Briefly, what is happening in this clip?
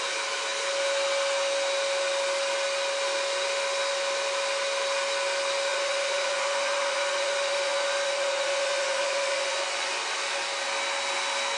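Patriot SG 550 electric paint sprayer's blower unit running steadily, pushing air down the hose to the spray gun, with a strong steady whine.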